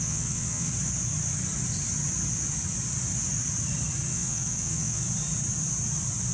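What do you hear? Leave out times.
Steady high-pitched buzz of cicadas over a low, steady rumble.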